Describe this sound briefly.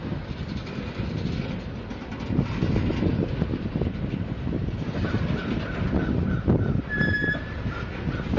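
Loaded ballast hopper cars of a rock train rolling past, with steady wheel rumble.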